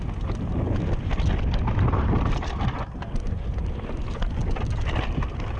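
Mountain bike running fast down a dry dirt trail: wind buffeting the camera microphone over tyre rumble, with many small rattles and knocks from the bike over the rough ground.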